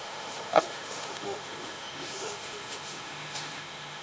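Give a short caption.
Luggage being loaded into a car's open boot.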